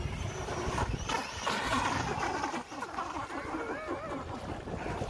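Electric motor of a Traxxas RC monster truck whining as the truck ploughs through shallow surf, with loud splashing of spray about a second in. Voices join in the second half.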